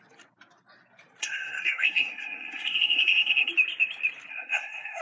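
Battery-operated cuckoo clock's cuckoo chime setting going off about one and a half seconds in: recorded birdsong played through the clock, a steady stream of warbling chirps with short separate calls below it.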